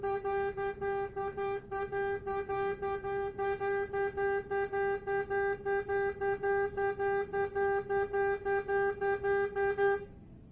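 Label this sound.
saxophone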